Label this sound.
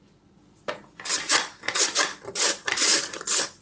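julienne slicer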